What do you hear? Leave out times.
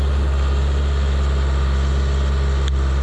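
1988 Cat D4C crawler bulldozer's diesel engine running hard as the dozer drives forward to a tree and sets its blade against the trunk.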